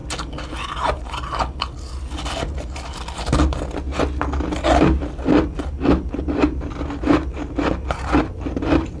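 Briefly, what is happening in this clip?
Close-up crunching and chewing of powdery humidifier frost scooped from a mini freezer: a dense string of sharp crunches.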